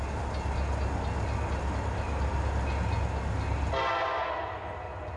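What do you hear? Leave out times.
Diesel freight locomotive's air horn sounding a series of blasts over the low rumble of the train as it approaches and passes.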